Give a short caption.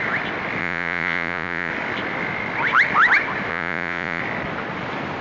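Frogs calling at night.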